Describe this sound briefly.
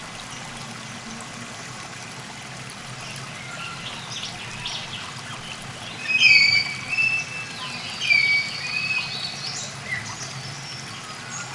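Riverbank ambience: a steady soft trickle of water.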